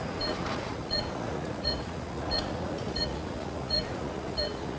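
Hospital bedside patient monitor beeping faintly: short, high beeps at an even pace, about one every 0.7 seconds, each marking a heartbeat.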